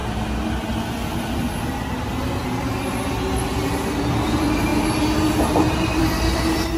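Electric commuter train pulling out of the station: its traction motors give a whine that rises slowly in pitch as it gathers speed, over the rumble of wheels on rail, growing louder toward the end.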